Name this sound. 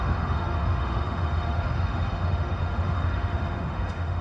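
crossing bell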